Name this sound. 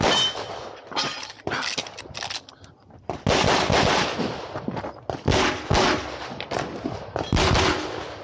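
pistol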